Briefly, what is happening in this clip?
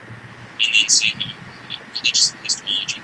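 Garbled, whisper-like speech over a video call: only the hissy high end of a voice comes through, in quick bursts at the pace of talking, while the body of the voice is missing, as when a call breaks up on a poor internet connection. A faint low hum runs underneath.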